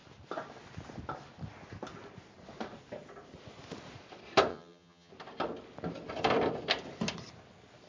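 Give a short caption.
Footsteps on an aluminium ladder and knocks and clatter of metal as a combine harvester's side access hatch is unlatched and swung open.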